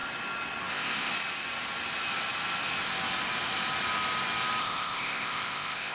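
Bosch 12 V impact driver motor whining steadily as its rubber-tired socket spins the hand wheel of a Singer 27 Sphinx treadle-head sewing machine, driving the machine at speed.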